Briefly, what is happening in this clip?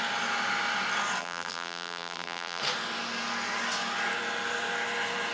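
Electric heat gun running steadily, its fan blowing hot air onto PVC stretch-ceiling film to soften it for stretching around a ceiling diffuser, with a few light clicks now and then.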